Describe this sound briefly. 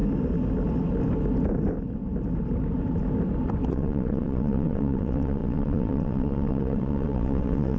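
Steady wind buffeting and road rumble on the microphone of a bicycle-mounted camera as a road bike rides along.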